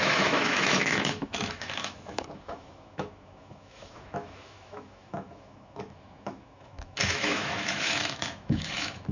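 Loose plastic Lego pieces clattering and clicking on a wooden tabletop as they are gathered up by hand: a rattle at the start, scattered single clicks, then a longer rattle about seven seconds in.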